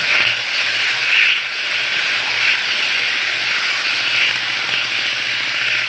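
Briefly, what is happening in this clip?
An N-gauge model train running on its track close to the microphone: a steady hiss of small wheels and gearing on the rails over a low motor hum, with irregular clicks and rattles.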